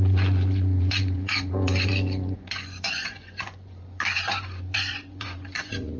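Metal spoon stirring cooked elbow macaroni in a steel pot: irregular clinks and scrapes of the spoon against the pot, starting a little over half a second in.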